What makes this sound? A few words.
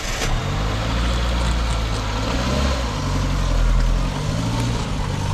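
car engine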